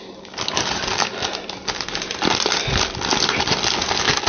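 A glossy sticker sheet being handled, crinkling and rustling with many small crackles, starting about half a second in.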